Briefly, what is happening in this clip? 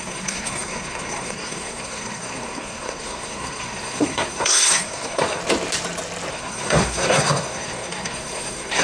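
Kitchen handling sounds at a frying pan.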